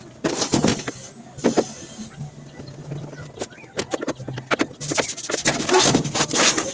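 Plastic back cover of a Sharp CRT television being worked loose: sharp clicks and knocks of the screwdriver and plastic, then, about five seconds in, a denser stretch of plastic scraping and rattling as the housing is pulled off.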